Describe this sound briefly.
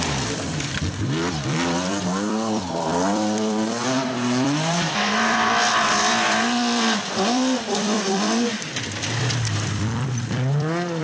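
Two-wheel-drive rally cars on a gravel stage, their engines revving hard, the pitch climbing and dropping again and again as they brake, shift and accelerate through a corner. Under the engines is the hiss of tyres sliding and spraying gravel.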